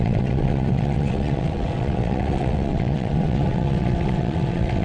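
Ride noise inside the tiller cab of a moving tractor-drawn aerial ladder truck: a steady low rumble from the trailer's tyres and running gear, with light rattles.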